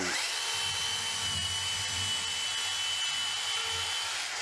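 Bosch EasyCut 12 cordless NanoBlade saw started up and running, its motor rising to a steady high whine as it cuts into a joint of meat; the pitch dips briefly near the end.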